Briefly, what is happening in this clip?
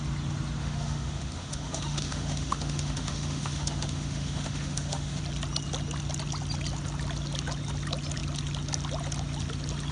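Spring water bubbling up through a wet patch of lawn, faint scattered pops over a steady low hum.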